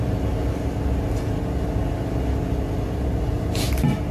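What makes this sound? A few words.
spoon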